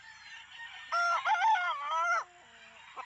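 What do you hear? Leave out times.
Roosters crowing again and again, several birds overlapping.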